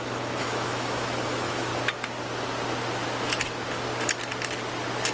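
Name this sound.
fan noise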